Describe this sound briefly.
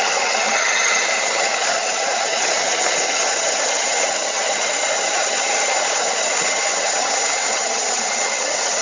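Small electric hydraulic pump of a 1/14-scale RC tipper truck running steadily with an even, whirring hiss as it raises the tipper body.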